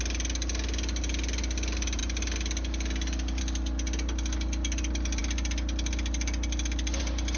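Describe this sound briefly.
A light tower's generator engine running steadily at constant speed, a deep even hum.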